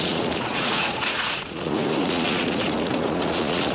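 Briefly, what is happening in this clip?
Wind buffeting the microphone and skis hissing and scraping over packed snow during a fast downhill run.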